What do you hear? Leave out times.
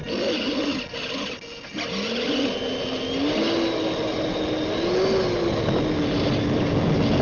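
Electric ducted fans of an RC F-14 Tomcat model, heard from the onboard cockpit camera.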